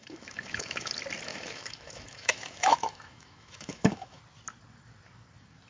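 Coconut water running out of a freshly cracked coconut into a bowl, then a few sharp knocks and cracks as the shell is pulled apart into halves.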